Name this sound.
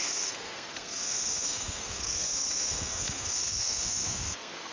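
insects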